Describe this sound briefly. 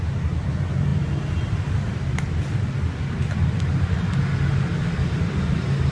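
A steady low rumble.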